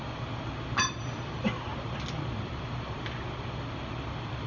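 A single sharp metal-on-metal clink that rings briefly about a second in, followed by a duller knock and a couple of faint ticks, over a steady low background hum.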